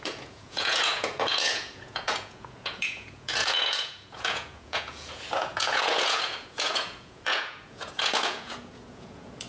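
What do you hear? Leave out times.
Plastic LEGO DUPLO bricks clattering and clicking on a wooden floor as they are picked up, knocked together and set down, in irregular bursts of knocks and rattles.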